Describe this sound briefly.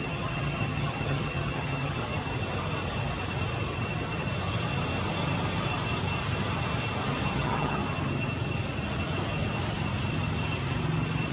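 Steady outdoor background noise: a low, even rumble under two constant high-pitched whines, with no calls from the monkeys.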